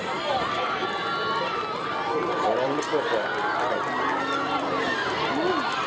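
Football crowd in the stands shouting and cheering, many voices overlapping at once.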